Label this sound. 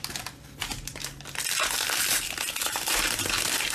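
foil wrapper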